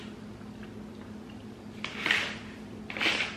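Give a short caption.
Plastic candy pouch and a caramel's paper wrapper crinkling and rustling as they are handled, in a dozen or so short, irregular crackles. A steady low hum runs underneath.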